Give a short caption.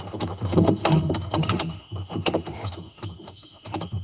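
Steady high chirring of insects in the mangroves runs throughout, with a few short bird chirps.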